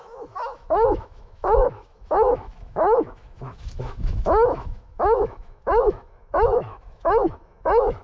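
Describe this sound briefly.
Blood-trailing hound baying a wounded buck.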